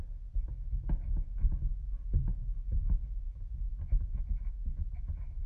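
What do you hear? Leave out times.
Low, uneven rumbling of handling noise close to the microphone, with scattered clicks and taps of hands and pliers working wire connectors in an air-conditioner condenser's control panel.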